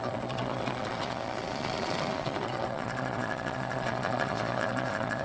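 Benchtop drill press motor running with a steady hum while its 3/8-inch twist bit bores through a wooden board, with a brief rise in hiss about one and a half seconds in.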